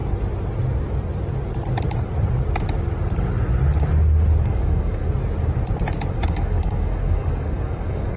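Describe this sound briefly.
Computer mouse button clicking at irregular intervals, single clicks and quick pairs or triples, over a faint low hum.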